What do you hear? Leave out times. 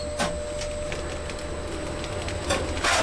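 Noodle dough sheeting machine running with a steady low hum and a faint whine, as the dough sheet winds onto its plastic roller. A few sharp clacks come through.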